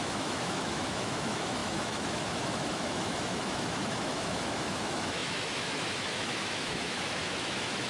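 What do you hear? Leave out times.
Waterfall.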